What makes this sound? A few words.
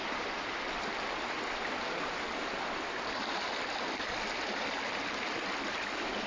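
stream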